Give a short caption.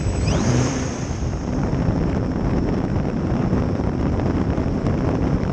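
On-board sound of the E-flite Valiant 1.3m RC plane's electric motor and propeller running under power, a steady high whine under heavy wind rush over the plane-mounted microphone.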